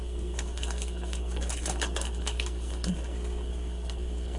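Close-up chewing of a crunchy chocolate peanut grain bar: many small, irregular crunches and clicks. A steady low hum runs underneath.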